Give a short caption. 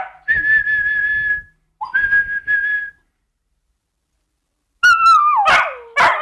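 Cocker spaniel puppy gives a short bark.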